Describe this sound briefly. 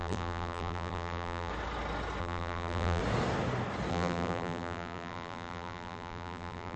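Scania R450's 13-litre straight-six diesel idling steadily, with a low hum.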